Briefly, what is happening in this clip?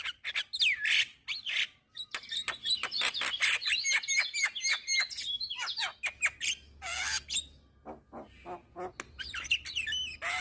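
Javan myna singing in rapid chattering runs of short, high notes, with a few brief pauses between phrases.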